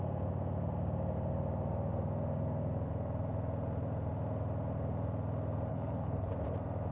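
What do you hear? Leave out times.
Harley-Davidson Sport Glide's Milwaukee-Eight 107 V-twin running under way at a steady cruise.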